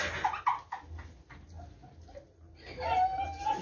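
High-pitched giggling from women and girls: short yelps about half a second in, then one drawn-out squealing note near the end.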